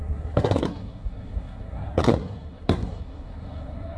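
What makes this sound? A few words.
firework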